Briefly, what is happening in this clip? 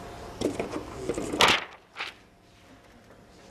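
A few knocks and scrapes from things being handled.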